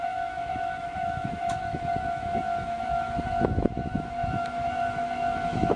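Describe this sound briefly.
Level-crossing warning bell ringing in a fast, even repeat while a red Meitetsu electric train runs over the crossing.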